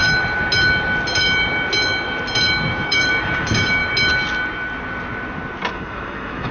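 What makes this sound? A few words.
crossing bell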